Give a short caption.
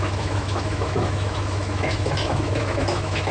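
Kitchen sounds while cooking: scattered small knocks and clinks of utensils and cookware over a steady low hum.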